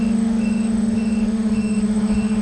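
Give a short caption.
A hexacopter drone's electric motors and propellers running with a steady hum, picked up by the camera on board.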